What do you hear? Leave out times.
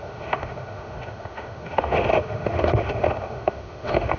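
Fishing rod and reel being handled: scattered clicks and rustling.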